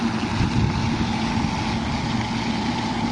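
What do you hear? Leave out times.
Steady outdoor background noise with a constant low hum, broken by a few sharp clicks.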